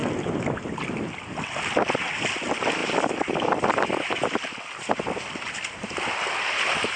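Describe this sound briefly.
Small waves washing over a pebble shore, with wind on the microphone.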